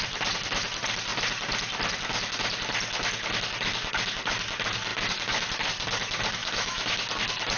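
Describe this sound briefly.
Quick taps and slaps from boxing training, a dense, uneven run of small impacts that goes on throughout, with a few louder hits standing out.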